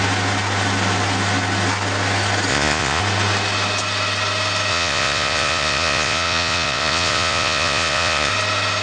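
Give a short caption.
Colchester Student lathe running under cut with a steady low hum.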